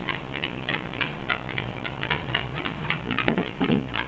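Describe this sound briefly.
A dachshund walking on a running PetRun PR720F dog treadmill.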